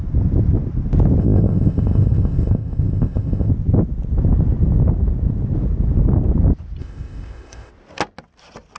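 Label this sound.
wind, gunshot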